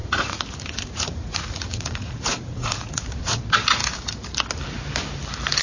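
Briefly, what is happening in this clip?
Hands kneading and squeezing floam slime packed with foam beads, making a dense, uneven run of crunching crackles and pops as the beads are squashed.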